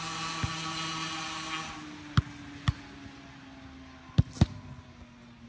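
A steady droning hum with several overtones that slides slowly lower. Four sharp thuds cut through it, two about two and a half seconds in and two more about four and a half seconds in.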